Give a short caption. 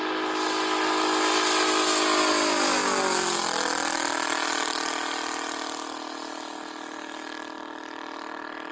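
Valach 120i-4T 120 cc inline-twin four-stroke petrol engine with straight pipes, driving a three-blade propeller on a large-scale radio-controlled Hawker Typhoon in a flypast.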